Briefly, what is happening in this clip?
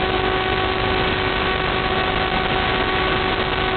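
Steady electrical hiss with a constant buzzing hum of several fixed tones, unchanging throughout: noise on the audio track of an analog FPV video feed rather than any real sound, since the hum does not follow the flight.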